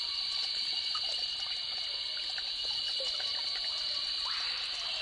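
Water trickling steadily over rocks, over a constant high-pitched drone. About four and a half seconds in, a louder rush of water swells in.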